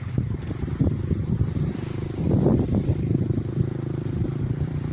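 Dirt bike engine running steadily, coming in about halfway through over a low rumbling background.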